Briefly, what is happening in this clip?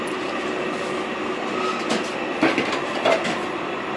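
Sheet-metal casing and parts of a window air conditioner being handled during disassembly.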